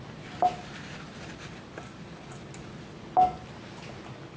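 Two sharp clinks of kitchenware, about three seconds apart, each ringing briefly.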